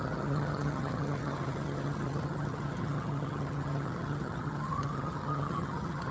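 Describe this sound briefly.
Steady outdoor city ambience: a low rumble of road traffic, with faint voices of passers-by.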